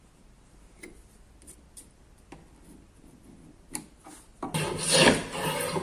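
Hand plane shaving along an oak table leg in a few long rasping strokes. The strokes start about two-thirds of the way in, taking the leg down to a taper.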